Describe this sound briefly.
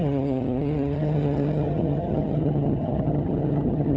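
Motocross bike engine heard from on board, running loud at racing speed. Its pitch rises and falls again and again as the rider accelerates, shifts and backs off.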